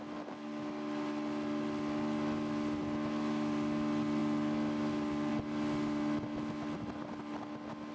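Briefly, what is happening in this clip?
Motorboat engine running at a steady speed while towing, a constant hum of several tones, with wind on the microphone and water rushing in the wake.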